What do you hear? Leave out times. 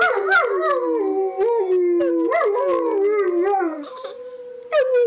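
Mastiff dog howling together with children howling along: long wavering howls that glide up and down, several voices overlapping, with brief pauses.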